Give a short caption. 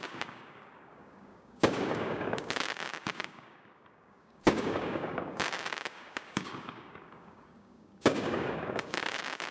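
A 500g consumer fireworks cake firing shot after shot.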